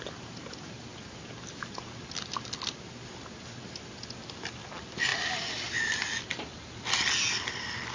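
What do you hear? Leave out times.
Sony Aibo robot dog handled and moving: scattered small mechanical clicks from its joints.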